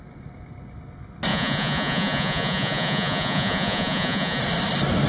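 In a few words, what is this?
jet engine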